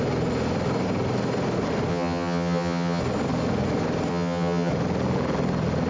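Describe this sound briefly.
CH-53E Super Stallion helicopter turning its rotors on deck with its turboshaft engines running: a steady, dense rotor rumble with a thin high turbine whine over it.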